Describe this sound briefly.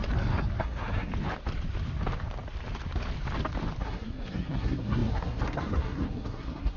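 Wind buffeting the camera microphone over the continuous rattle and knocking of a mountain bike being ridden over a rough dirt trail.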